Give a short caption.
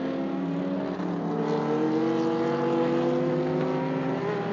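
Historic racing car engines passing one after another on a wet track, each revving up and dropping back through gear changes, over a steady hiss of tyres on wet tarmac.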